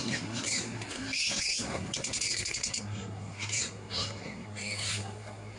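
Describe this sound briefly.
Birds chirping and calling, with repeated short high calls and several fast buzzy trills.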